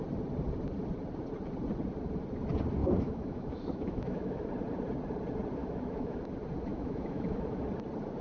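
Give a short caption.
Camper van driving, heard from a dashcam inside the cab: steady engine and tyre rumble.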